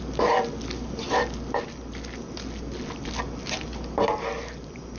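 Spicy chicken-galbi fried rice sizzling in a nonstick pan over the heat, as two wooden spatulas stir and toss it, with a few sharp scrapes and knocks of the spatulas against the pan about half a second and four seconds in.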